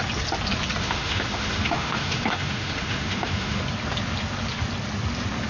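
Potato strips frying in oil in a pan, a steady sizzle with a few sharp clicks and pops in the first half, the loudest about two and a half seconds in.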